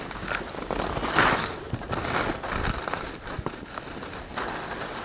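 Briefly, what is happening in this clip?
Skis scraping and hissing over packed snow on a downhill run, with small crackles from the snow.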